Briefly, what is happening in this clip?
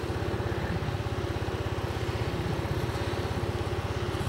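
Steady engine hum of nearby traffic.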